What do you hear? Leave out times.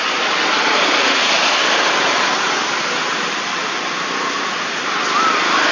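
Passing vehicle traffic.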